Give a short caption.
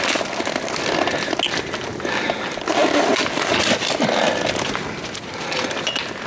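Rustling and crinkling with scattered small clicks and knocks: the handling noise of a person moving while climbing.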